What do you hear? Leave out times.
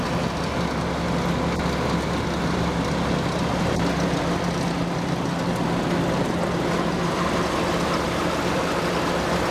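1981 Massey Ferguson 850 combine harvester running steadily, its engine and moving machinery giving a constant low hum.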